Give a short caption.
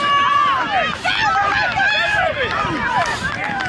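Sideline spectators shouting and cheering with many overlapping, rising and falling voices as a try is scored.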